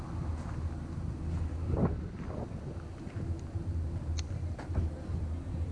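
A motor running steadily in a low drone, with wind buffeting the microphone and a brief louder noise about one and a half seconds in.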